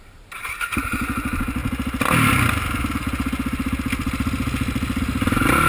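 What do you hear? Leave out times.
A few light knocks.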